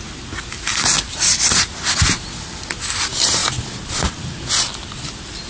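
Steel shovel blade chopping and cutting into sandy forest soil and roots, about half a dozen crunching cuts, the loudest about four seconds in.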